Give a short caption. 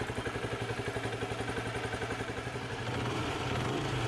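Benelli Imperiale 400's single-cylinder engine running, heard at its exhaust.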